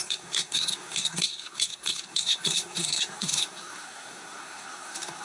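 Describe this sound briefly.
Chef's knife chopping bell peppers and tomato on a cutting board: sharp knocks of the blade striking the board in quick irregular runs with short pauses.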